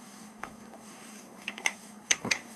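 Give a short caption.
Hands handling a Mag-Lite D-cell aluminium flashlight.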